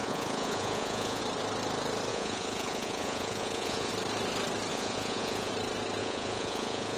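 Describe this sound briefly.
Riding lawn mower engines, one of them a Cub Cadet's, running steadily as the mowers are driven.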